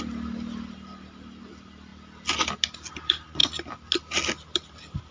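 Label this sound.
hand scraping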